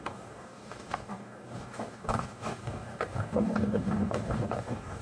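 Scattered light clicks and taps of plastic parts being handled and pressed together as a Raspberry Pi case module is seated into a plastic frame. A denser stretch of handling noise comes about three and a half seconds in.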